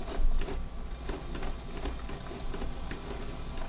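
Traxxas TRX-4M 1/18 rock crawler inching up a rock at low speed: scattered small clicks and scratches of its tyres and drivetrain working on the rock surface over a faint low hum, the loudest cluster about a third of a second in.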